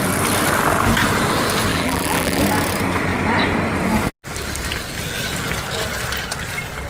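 Bicycles ridden along a paved road: a faint rattle and freewheel ticking over steady outdoor noise. The sound drops out for an instant about four seconds in, then carries on more quietly.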